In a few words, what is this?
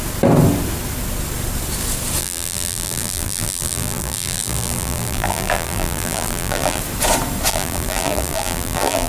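dipstick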